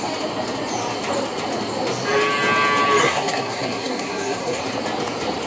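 A cow mooing once, a single call of about a second some two and a half seconds in, over steady background noise.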